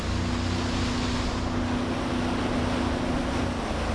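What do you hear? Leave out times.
Fishing boat under way: its engine running steadily, with water rushing past the hull and wind buffeting the microphone.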